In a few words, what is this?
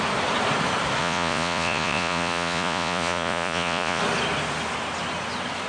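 ambient noise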